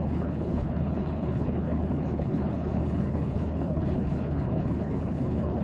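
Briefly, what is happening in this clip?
Steady engine and airflow noise inside the cabin of a Boeing 737-800 in flight, its CFM56-7B turbofans giving a constant low hum under the rushing air.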